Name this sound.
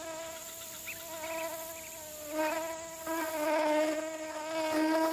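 flying insect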